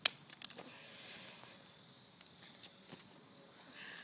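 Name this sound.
phone piece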